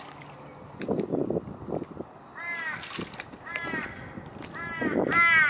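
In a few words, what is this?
bird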